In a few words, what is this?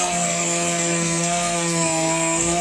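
chainsaw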